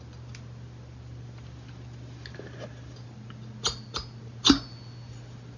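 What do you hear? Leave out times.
Light metal clicks and knocks as a piston ring is pushed into the cylinder bore and squared up with the piston.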